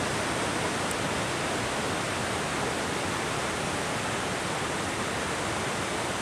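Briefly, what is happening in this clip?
Mountain waterfall cascading over rocks, a steady loud rush of water.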